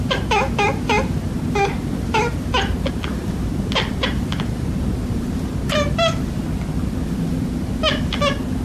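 Orange-and-white domestic cat giving a string of quiet, very short mews, about a dozen of them in little groups of two to four.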